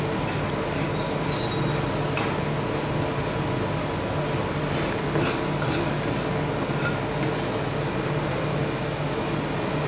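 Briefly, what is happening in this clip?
Metal spatulas scraping and clacking on a frozen steel cold plate as rolled ice cream base is spread thin.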